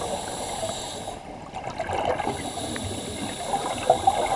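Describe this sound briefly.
Scuba regulator breathing heard underwater. Each inhalation draws a hiss through the demand valve, and each exhalation releases a gurgling rush of exhaust bubbles.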